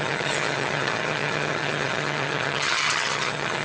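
A steady engine-like drone, with a brief metallic clatter about three seconds in.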